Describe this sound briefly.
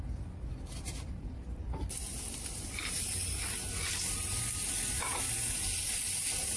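A knife chopping a tomato on a cutting board, a handful of separate chops.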